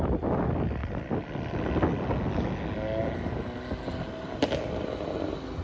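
Wind buffeting the microphone over steady road and traffic noise from a moving car.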